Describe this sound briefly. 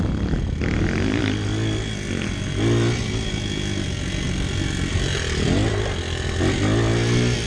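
Honda four-stroke dirt bike engine, heard from the rider's own bike, revving up and easing off again and again.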